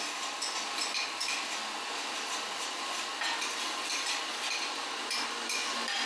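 Metal spoon stirring in a ceramic cup, clinking against its sides about eight times at irregular intervals over a steady background noise.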